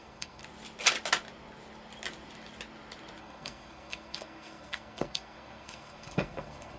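A tarot deck being shuffled and handled by hand: a string of light, irregular clicks and flicks of cards, the sharpest pair about a second in.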